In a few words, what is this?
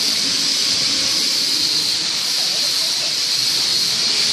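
shrink wrapper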